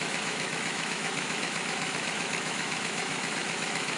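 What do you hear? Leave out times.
Handmade Patelo miniature W-32 engine (47.5 cm³) running steadily, a dense, even mechanical whir.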